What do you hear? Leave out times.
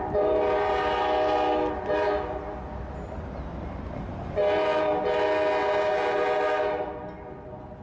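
Norfolk Southern wide-cab diesel freight locomotive sounding its multi-tone air horn in a series of long blasts.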